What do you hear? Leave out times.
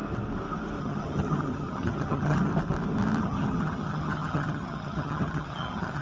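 Vityaz-M low-floor tram running along its track: steady rumble of wheels on rails and the traction drive.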